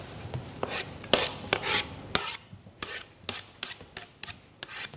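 Kitchen knife scraping chopped tomato off a cutting board into a glass bowl: a run of irregular short scrapes and knocks of the blade on the board.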